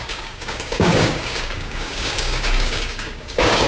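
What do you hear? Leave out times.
Plastic bag crinkling and rustling as it is handled.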